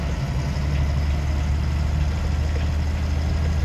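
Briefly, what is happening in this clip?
Diesel engine of a Kato mobile crane on a Mitsubishi chassis running while driving on the road, heard from inside the cab as a steady low drone.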